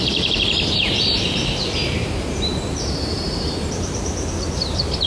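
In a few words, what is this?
bird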